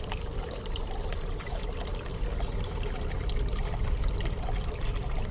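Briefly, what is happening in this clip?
Water trickling and pouring steadily.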